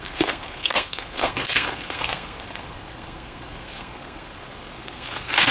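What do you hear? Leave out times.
Hands kneading and squeezing thick slime, air bubbles in it popping in runs of short, sharp squishes.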